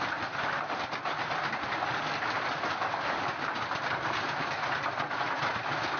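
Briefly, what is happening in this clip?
Hail and heavy rain hitting a corrugated metal roof: a loud, dense, steady clatter of countless small impacts on the metal sheets.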